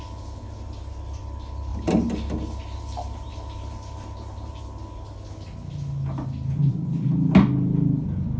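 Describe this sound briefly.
Kitchen handling sounds: a few sharp clicks and knocks.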